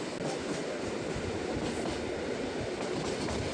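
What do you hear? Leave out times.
Lilac limited express train running, heard from inside the passenger carriage: a steady rumble of wheels on track with frequent sharp clicks over the rails.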